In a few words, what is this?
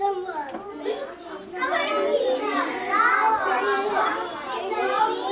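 children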